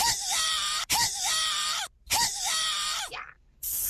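A person's voice giving three loud, drawn-out wordless cries, each about a second long, dying away shortly before the end.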